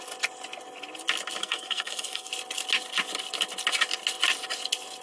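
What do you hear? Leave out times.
Household cleaning: a cloth rubbing and scrubbing across the counter and tiles, with scattered clicks and knocks as small items are picked up and set down on the worktop. A faint steady hum runs underneath.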